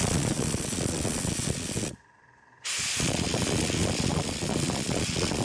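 Dual-action gravity-feed airbrush spraying paint in a steady hiss. It cuts off sharply about one and a half seconds in as the trigger is released, starts again a moment later, and stops near the end.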